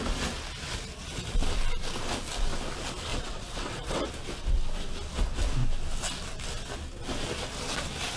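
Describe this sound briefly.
Plastic bubble wrap crinkling and rustling as it is handled and pulled off a wrapped item, with sharp crackles coming and going irregularly.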